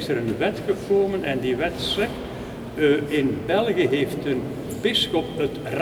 Sint-Baafsplein, Gent, Belgium - gids talk
the explanation of the gids about the graves in the cript of the Sint-Baafsplein cathedral
1 October 2018